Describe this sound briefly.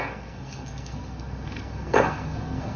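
Metallic clanks and clinks from handling metal parts.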